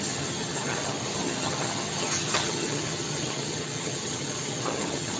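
Moong dal sizzling as it deep-fries in hot oil inside a mesh strainer: a steady hiss with a few faint crackles.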